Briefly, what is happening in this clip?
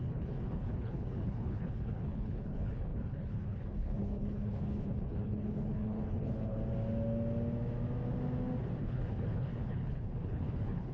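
Stock Mazda RX-8's twin-rotor Renesis rotary engine driven hard on a race track.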